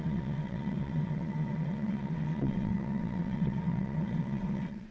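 Steady low rumble of an idling engine, dropping away sharply near the end.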